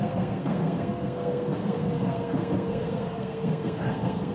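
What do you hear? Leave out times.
Nagoya Municipal Subway 7000 series electric train running, heard from inside the car. Its inverter-driven traction motors whine in several tones that glide steadily down in pitch as the train slows, with wheel clicks over rail joints beneath the running noise. It has the same running sound as the Meitetsu 300 series.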